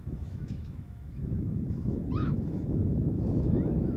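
Wind buffeting the microphone in open ground, a low rumble that grows stronger about one and a half seconds in. A brief high-pitched call sounds over it just past halfway.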